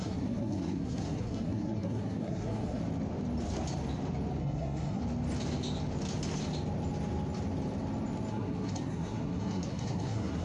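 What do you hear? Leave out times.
Cabin sound of a NABI 45C-LFW natural-gas transit bus.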